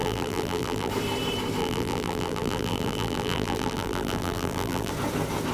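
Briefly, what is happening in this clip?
Electric-motor-driven areca nut (betel nut) cutting machine running with a steady mechanical hum.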